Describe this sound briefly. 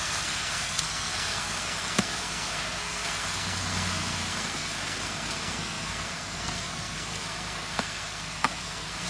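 Pickaxe striking soil and roots at the base of a tree: a few sharp, widely spaced knocks over a steady low hum and hiss.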